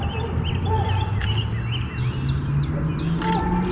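Several songbirds chirping and singing in quick, overlapping calls, over a low steady hum.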